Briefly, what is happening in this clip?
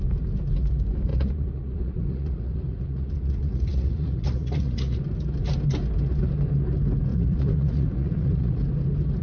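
Car being driven: a steady low engine and road-noise rumble.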